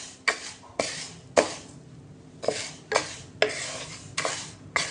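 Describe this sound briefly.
Wooden spatula stirring dry granulated sugar in a kadhai.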